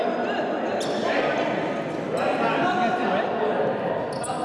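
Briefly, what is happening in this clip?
Basketball bouncing and being dribbled on a hardwood gym floor, with indistinct shouts from players, echoing in a large gymnasium.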